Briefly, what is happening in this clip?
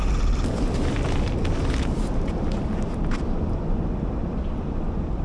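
Wind buffeting the microphone: a steady, uneven low rumble.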